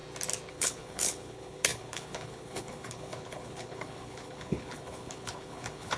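Scattered light clicks and taps from hands handling the plastic pickguard halves and their screws on the bass body, a cluster of sharper ones in the first two seconds and fainter ones after, over a faint steady hum.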